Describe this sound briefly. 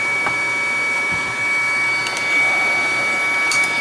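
A steady electric whir with several constant tones, broken by a few sharp clicks and knocks from tools on the motherboard as its capacitors are desoldered.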